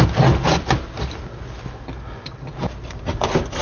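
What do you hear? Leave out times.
Drywall being cut by hand along a marked outline.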